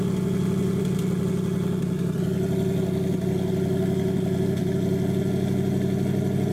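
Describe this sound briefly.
Turbocharged 2018 Ford Mustang GT's 5.0 Coyote V8 idling, its exhaust dumped straight out through the hood, with the idle speed shifting slightly now and then. Under it is the engine tick known on 2018–2019 Mustang GTs, which the owner says the hood-exit exhaust makes louder.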